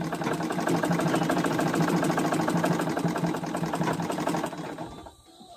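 Old black domestic sewing machine stitching at a fast, even rhythm for about five seconds, then stopping. It is running with only the bobbin in and no upper thread, so no stitches are being formed.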